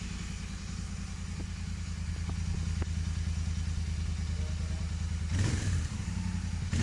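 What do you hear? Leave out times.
Royal Enfield Continental GT650's 648 cc parallel-twin engine running through its stock exhaust, just after starting.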